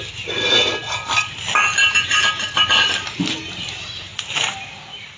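Small climbing perch being cleaned by hand against an upright fixed kitchen blade (boti), giving scattered scraping and cutting clicks. About two seconds in there is a sharp metallic clink that rings briefly.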